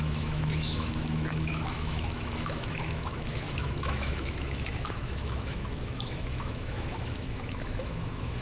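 Water trickling and splashing in a swimming pool, with scattered small ticks over a low steady hum.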